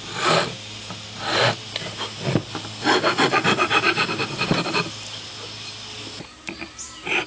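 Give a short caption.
Round file rasping across wood, cutting traction grooves into a wooden hammer handle.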